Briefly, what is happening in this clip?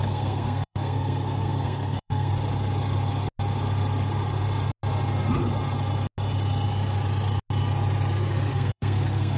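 Silage baler's motor-driven hydraulic power unit running steadily, with a strong low hum and a fainter higher whine.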